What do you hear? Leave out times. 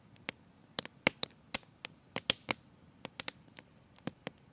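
Wood fire crackling.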